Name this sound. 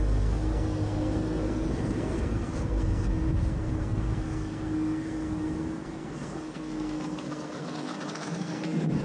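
wind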